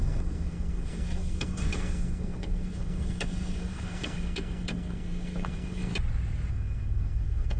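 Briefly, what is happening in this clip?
Car running at low speed, heard from inside the cabin, with a steady low rumble from the engine and tyres on a dirt track.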